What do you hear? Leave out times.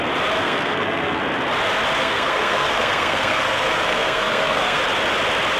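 Steel section rolling mill machinery running.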